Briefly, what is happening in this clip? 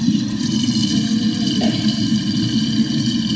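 Water draining out of a stainless-steel kitchen sink, running and swirling steadily down the drain as the basin empties.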